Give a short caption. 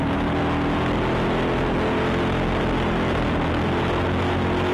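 Outboard motor running at speed under a rush of water spray, loud and steady.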